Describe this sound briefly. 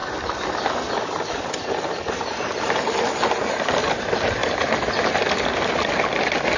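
Radio-controlled toy pickup's small electric motor whirring as it tows a train of plastic toy trucks, their hard plastic wheels rattling and clicking over rough concrete.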